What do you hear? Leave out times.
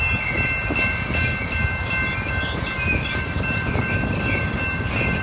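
Freight train of flatcars loaded with steel pipe rolling steadily past, its rumble mixed with heavy wind buffeting on the microphone. Thin steady high tones run over it, with scattered wavering squeals.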